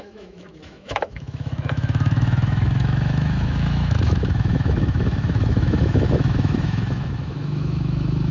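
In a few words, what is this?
motorcycle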